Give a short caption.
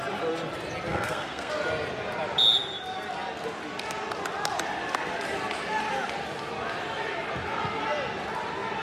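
Echoing gym full of overlapping voices from coaches and spectators around several wrestling mats, with occasional thumps. Short referee whistle blasts sound several times.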